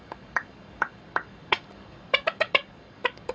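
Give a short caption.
A series of short, sharp clicks at an irregular pace.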